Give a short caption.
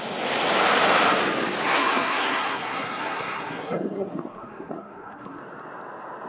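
Large tour coach passing close by at about 140 km/h.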